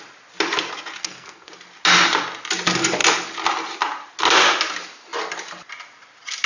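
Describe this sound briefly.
LEGO Technic plastic beams, pins and parts clicking and knocking as they are handled and pressed together by hand. The clicks come in irregular clusters.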